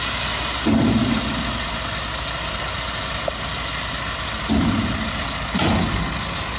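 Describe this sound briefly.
Scania P370 truck's nine-litre five-cylinder diesel running with a steady low hum.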